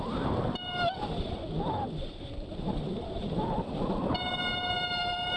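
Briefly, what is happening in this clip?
Mountain bike disc brakes squealing under braking in mud. Two long steady high squeals.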